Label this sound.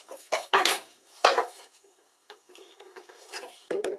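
angle grinder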